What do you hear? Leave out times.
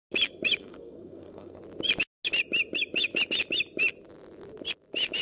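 Osprey calling over and over.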